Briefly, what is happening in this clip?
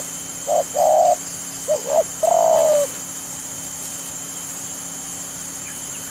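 Spotted dove (tekukur) cooing: four phrases of low coos in which short notes lead into longer ones.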